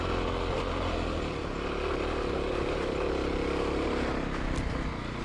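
Kawasaki KLX250's single-cylinder four-stroke engine pulling steadily under load up a rocky hill climb, labouring on gearing the rider finds too tall. A brief sharp tick about four and a half seconds in.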